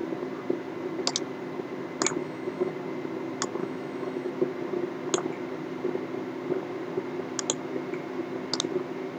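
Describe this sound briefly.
Computer mouse clicking: about eight short, faint clicks spread out, several in quick pairs, over a low steady hum.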